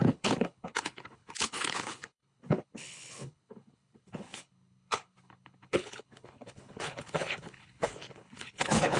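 A string of short household cleaning noises cut together: clicks, scrapes and swishes from a fridge's kick panel being handled and an O-Cedar spin mop on a wood-look floor, with a longer rushing sound near the end as the mop works in its spin bucket.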